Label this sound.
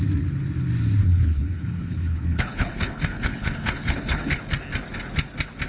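tractor engine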